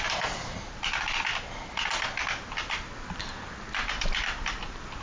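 Typing on a computer keyboard in short runs of key clicks with brief pauses between them.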